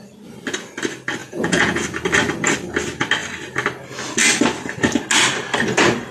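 Small, irregular clicks, taps and rattles of wires and metal being handled at the screw terminals of a metal-cased switching power supply while it is wired up, with two sharper clicks a little past halfway.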